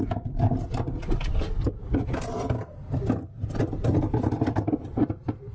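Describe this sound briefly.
Old stair carpet being pulled up and torn off wooden stairs, with irregular scraping and many sharp knocks and clicks throughout.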